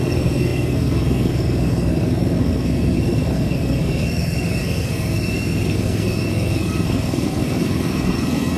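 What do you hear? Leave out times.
Jet airliner's turbines running on the apron: a steady rush of noise with a high whine held on several tones over a low hum.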